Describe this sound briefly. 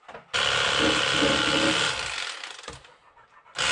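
Electric fillet knife running in three bursts with short pauses between, its motor buzzing steadily as it slices fillets off channel catfish.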